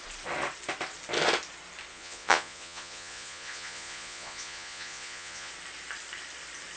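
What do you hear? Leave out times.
Bacon sizzling in a cast iron skillet, a steady crackling hiss.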